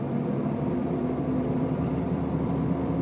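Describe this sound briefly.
Scania L94UB bus's diesel engine and ZF automatic gearbox, heard from inside the saloon.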